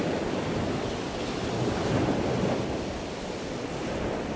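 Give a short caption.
Ocean surf.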